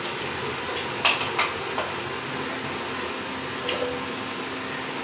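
Steel ladle clinking against a kadai a few times, two sharp clinks close together about a second in, then fainter ones, over a steady hiss.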